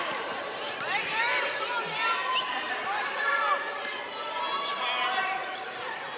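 Basketball being dribbled on a hardwood court, with many short sneaker squeaks as players cut and shuffle, and faint voices in the large hall.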